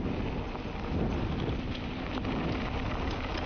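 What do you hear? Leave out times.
Mountain bike rolling fast down a dirt road: tyres crunching on loose dirt and gravel and the bike rattling over bumps, with wind buffeting the microphone.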